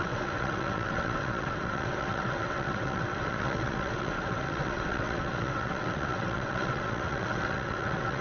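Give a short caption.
Harley-Davidson Softail's V-twin engine running steadily at highway cruising speed, with no change in pace.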